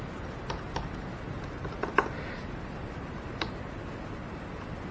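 A handful of scattered light clicks from a hand pressing at a laptop's keys and touchpad, the sharpest about two seconds in, over a faint steady hum of the computer's fans.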